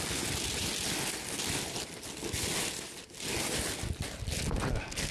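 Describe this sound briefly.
Thin clear plastic bag crinkling and rustling in irregular spells as a folded denim vest is pulled out of it.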